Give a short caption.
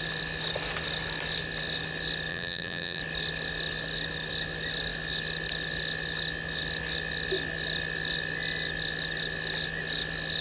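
Steady night chorus of insects and frogs.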